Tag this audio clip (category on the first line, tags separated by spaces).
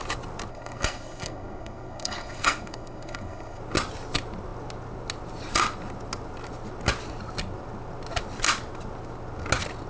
Sound effects > Objects / House appliances
case close